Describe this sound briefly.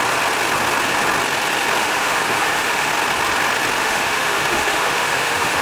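Steady driving noise inside a car cabin cruising at about 90 km/h on wet asphalt: tyre hiss and engine running at a constant pace, with no change in speed.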